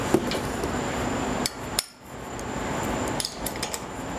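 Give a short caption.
Hand-tool work on the steel wheel-kit brackets of a router table stand.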